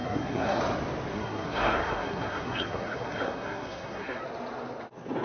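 Sea waves and surf, a steady loud rushing that cuts off suddenly about four and a half seconds in.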